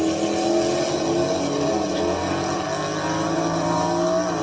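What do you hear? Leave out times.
A motor vehicle engine running steadily, its pitch drifting slowly up and down.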